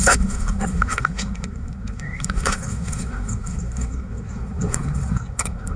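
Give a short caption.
Hands working bonsai wire off a tree, with scattered small metallic clicks and snips from the wire and a wire cutter.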